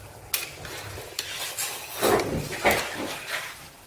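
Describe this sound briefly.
Wire-mesh skimmer clinking and scraping against an aluminium pot as boiled clam shells are scooped out of the water, with a few sharp metallic clicks.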